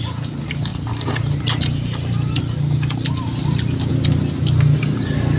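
Close-up eating sounds from hand-eating: wet chewing and lip smacks, many short clicks, over a steady low hum.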